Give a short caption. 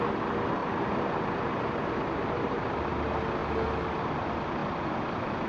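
Steady city traffic noise: cars driving along a busy avenue.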